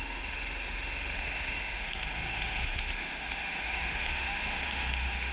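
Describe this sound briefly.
Go-kart running on track, its engine pitch rising and falling repeatedly as it speeds up and slows through the corners, over a heavy low rumble.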